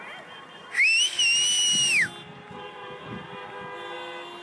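A person whistling loudly, a shrill celebratory whistle. It glides up, breaks off briefly, then holds high and drops away at the end, lasting just over a second.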